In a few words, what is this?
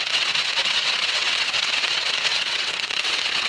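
firework fountain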